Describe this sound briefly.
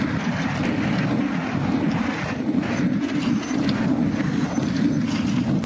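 Wind rushing over the microphone of a camera riding a downhill mountain bike at speed, with a steady loud rumble and the bike clattering over rough trail in many short knocks.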